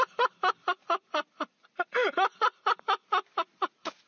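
A person's voice in a quick run of short, pitched syllables, about four or five a second.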